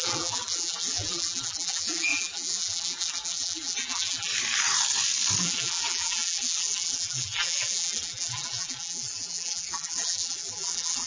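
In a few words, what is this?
frying food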